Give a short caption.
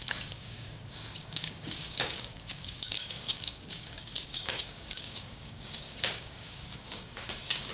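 Dog's claws clicking on a hard kitchen floor.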